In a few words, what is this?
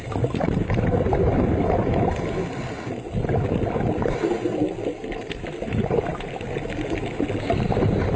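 underwater noise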